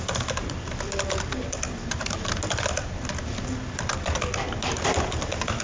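Typing on a computer keyboard: a fast, uneven run of light key clicks.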